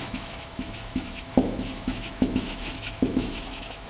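Marker writing on a whiteboard: a series of faint, short squeaky strokes with a few light taps of the tip as a word is written.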